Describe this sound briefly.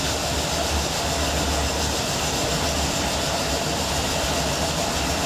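Triple-expansion steam engines of the steamship SS Shieldhall running, heard inside the engine room as a loud, steady, even mechanical din.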